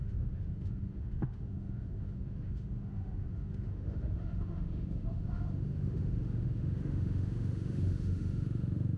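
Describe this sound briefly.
Motor vehicle noise.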